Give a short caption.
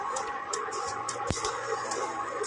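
Wooden spatula stirring dry seeds in a nonstick pan.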